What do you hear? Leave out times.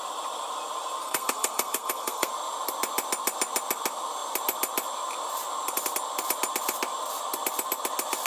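Hand hammer striking a red-hot steel bar on an anvil, drawing out stock for a hammer eye drift.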